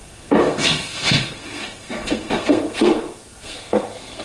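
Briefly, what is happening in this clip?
Knocks and bumps of a cherry-wood cabinet carcass being shifted and set against the workbench by hand: about six sharp, irregular wooden knocks.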